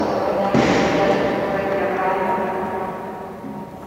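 Women's voices chanting together on long held notes, stepping to a new pitch a couple of times, and echoing in the church.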